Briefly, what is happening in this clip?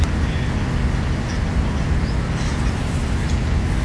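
Steady outdoor background rumble, with a few faint, short high chirps scattered through it.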